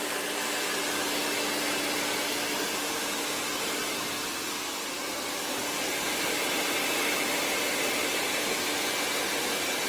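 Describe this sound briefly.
Handheld hair dryer blowing steadily while wet short hair is blow-dried.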